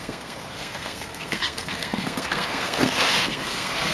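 A Prague ratter puppy play-fighting with a person's hands on carpet: scuffling and small puppy noises, with a louder rushing noise a little after three seconds in.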